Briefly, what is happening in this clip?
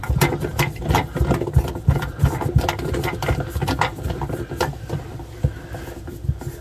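Hand screwdriver driving small screws into the plastic sump and filter housing in the bottom of a stainless dishwasher tub, with irregular clicks and ticks of the screwdriver, screws and plastic parts being handled, over a faint steady hum.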